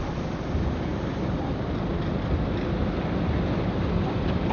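Wind buffeting the microphone on a sailboat's bow: a steady, fluttering low rumble with a soft wash of water noise.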